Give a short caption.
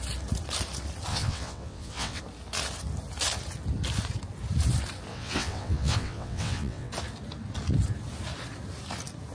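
Footsteps crunching through dry fallen leaves on a woodland floor at a steady walking pace.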